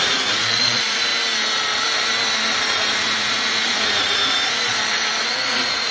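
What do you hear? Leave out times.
Milwaukee M18 Fuel cordless chainsaw cutting into an alligator juniper trunk, its electric motor whining with a pitch that wavers as the chain loads up in the wood.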